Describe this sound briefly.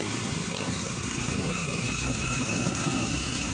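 Engine and road noise of a moving motor vehicle, heard from on board, with the engine pitch changing a couple of times.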